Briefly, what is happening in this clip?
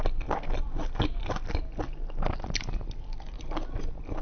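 Close-miked chewing and biting of pan-fried dumplings, with crunching from the crisp browned crust and wet mouth sounds in quick, irregular clicks.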